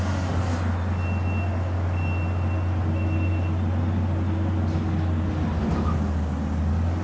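Skid steer with a front-mounted brush mower running steadily, a low engine drone. Three short backup-alarm beeps sound in the first half as the machine reverses.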